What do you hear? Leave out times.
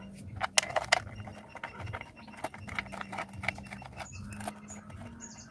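Light clicks and taps of metal from hands handling and fitting the side cover of a Hero Honda motorcycle engine.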